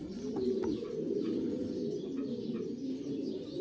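Domestic pigeons cooing, a steady low murmur.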